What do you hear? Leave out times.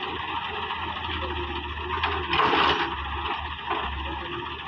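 Diesel engines of a wheeled excavator and tractors running steadily.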